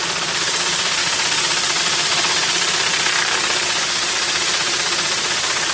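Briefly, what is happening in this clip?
Rotary surface cleaner on a pressure washer hissing steadily as its spinning jets blast cold water onto concrete, with a steady engine drone underneath.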